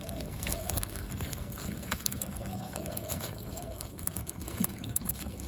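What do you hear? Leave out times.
Guinea pigs crunching and chewing raw carrot slices: a rapid, irregular run of crisp crunches, with short soft calls now and then.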